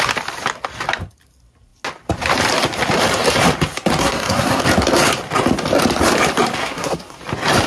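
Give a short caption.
Plastic food pouches crinkling and rustling as hands handle them and pack them into a cardboard box.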